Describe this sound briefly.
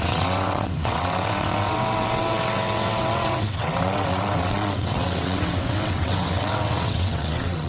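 Engines of several outlaw demolition-derby mini trucks running loud and revving, their pitch climbing and falling as the trucks accelerate and slow.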